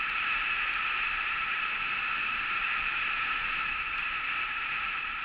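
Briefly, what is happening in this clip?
Steady, muffled rushing of skiing downhill.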